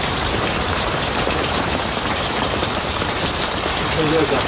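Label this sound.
rain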